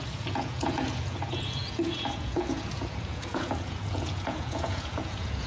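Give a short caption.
Wooden spatulas stirring and tossing paneer, onion and capsicum in sauce in a non-stick pan on high heat: light sizzling with irregular soft knocks and scrapes of wood on the pan.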